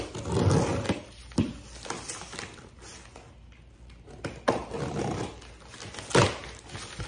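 Packing material rustling and crinkling in several irregular bursts as a small item is unwrapped by hand, with a sharp knock about six and a half seconds in.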